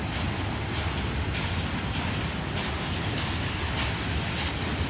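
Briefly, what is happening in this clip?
Freight cars of a CSX manifest train rolling past: a steady low rumble of wheels on rail with many scattered clicks.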